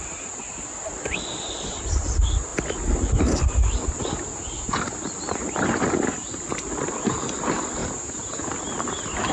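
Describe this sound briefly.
A steady, high, unbroken insect drone, with scattered sloshing and splashing of feet wading through shallow creek water over rocks.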